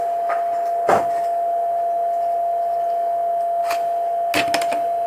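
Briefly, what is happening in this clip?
Scattered clicks and knocks of objects being handled and set down on a desk.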